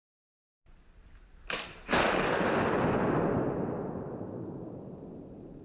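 Flintlock muzzleloading rifle firing: a short sharp snap of the lock and priming flash, then about half a second later the main black-powder charge goes off with a loud shot that dies away slowly in a long echo.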